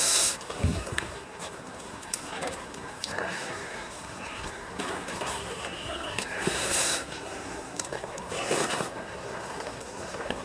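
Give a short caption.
Close-miked eating sounds: fingers squishing rice mixed with thin dal, and wet mouth sounds of chewing. Several short, sharp hissing breaths come through them, the reaction to fiery chilli heat.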